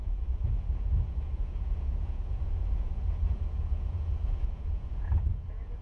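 Steady low rumble inside the cockpit of an Airbus A330-300 rolling out along the runway after landing: the wheels and airframe rumbling over the runway surface.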